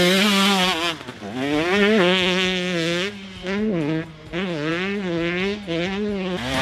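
KTM 150 two-stroke dirt bike engine with a Varner-built engine, revving hard on track. Its note climbs and falls repeatedly as the throttle is opened and shut, with a couple of brief drops in the revs.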